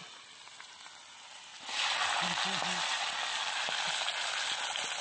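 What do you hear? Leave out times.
Crabs frying in a hot iron wok over a wood fire.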